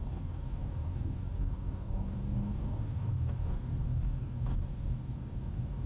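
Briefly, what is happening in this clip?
A car driving: a steady low rumble of engine and road noise.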